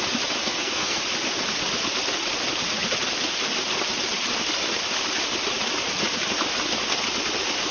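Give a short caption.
Small waterfall splashing: a steady, even rush of falling water that holds the same level throughout.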